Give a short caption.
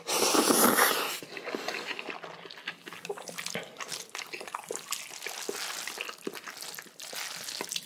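Close-up eating sounds of Chapagetti black bean noodles with spicy kimchi: wet chewing and crunching of kimchi.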